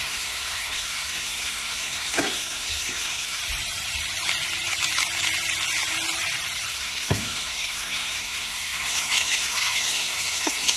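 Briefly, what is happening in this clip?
Raw ground beef sizzling in a hot frying pan: a steady, high hiss.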